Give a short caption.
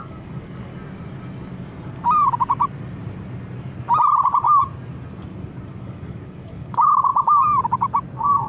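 Zebra dove (perkutut) cooing.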